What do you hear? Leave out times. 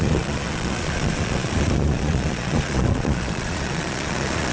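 Toyota Land Cruiser's V8 engine idling steadily, with the hood open.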